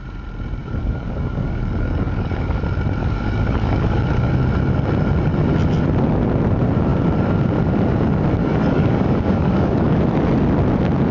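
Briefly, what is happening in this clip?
Wind rushing over the microphone mixed with the Honda CB1000R's inline-four engine while riding along.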